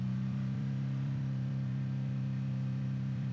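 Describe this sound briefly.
Rally car engines launching from a stage start.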